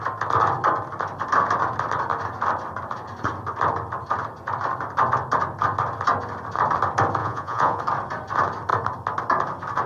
Utena, Lithuania, rain on a wire
rain on a single wire captured with contact microphones